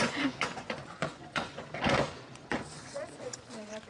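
Voices of other people nearby, with a few sharp knocks and clicks and a short rustling noise about two seconds in.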